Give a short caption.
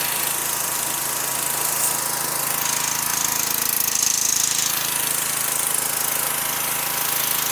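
Pressure washer running steadily, its motor and pump droning under the hiss of the high-pressure water spray.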